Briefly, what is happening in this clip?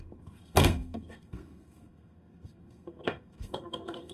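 Handling noise from a small plastic handheld vacuum and its nozzle attachment, with the vacuum not running.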